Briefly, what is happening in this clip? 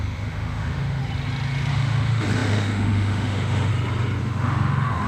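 A motor engine running with a steady low hum.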